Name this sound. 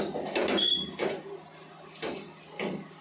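kitchen clatter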